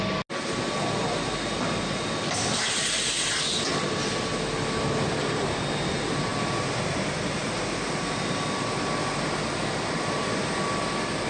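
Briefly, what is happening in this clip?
2004 Matsuura H.Plus-405 horizontal machining center running.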